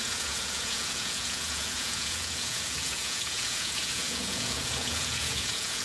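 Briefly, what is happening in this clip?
Lemon sole frying in pans, a steady sizzle.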